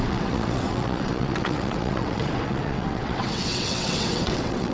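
BMX bike riding a concrete skatepark bowl: a steady rumble of tyres rolling on concrete, with a few sharp clicks and knocks from the bike, the loudest about four and a half seconds in.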